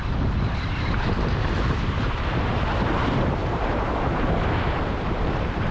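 Wind buffeting the microphone with a steady low rumble, over waves washing against the jetty's rocks.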